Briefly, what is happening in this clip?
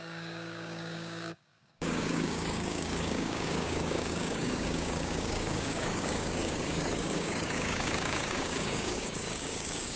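Helicopter turbine engine and main rotor running loud and steady at close range, with a low rotor rumble under a high turbine whine.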